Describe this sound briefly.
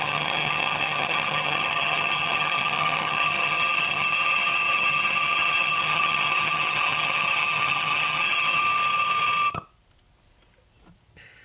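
Handheld propane torch on a blue cylinder burning with a steady hissing rush and a thin whistle.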